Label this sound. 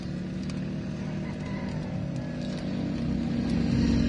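vehicle engine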